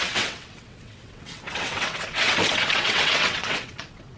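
Clear plastic packaging crinkling and rustling as it is handled and pulled off metal mesh shoe-rack panels, in two spells with a short lull between. A short low knock near the end.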